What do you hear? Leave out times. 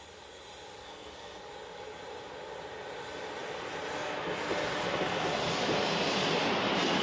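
Electric freight train led by a Siemens Vectron locomotive approaching and passing close by.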